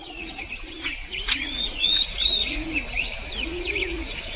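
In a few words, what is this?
insects and birds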